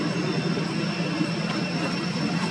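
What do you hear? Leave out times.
Steady outdoor background noise: a constant high-pitched drone over a low, shifting murmur, with a few faint clicks.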